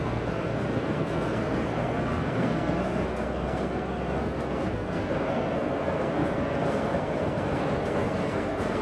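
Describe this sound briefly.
Volvo B9TL double-decker bus's six-cylinder diesel engine running as the bus drives along, heard from inside the cabin with road rumble.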